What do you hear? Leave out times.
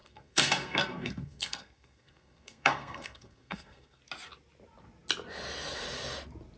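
Close-up eating sounds: chewing a bite of dumpling, and chopsticks clicking and scraping against a plate while stirring noodles. The clicks come scattered.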